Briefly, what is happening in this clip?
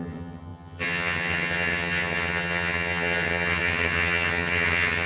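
Jet airliner engines at high power, played from a video on a television.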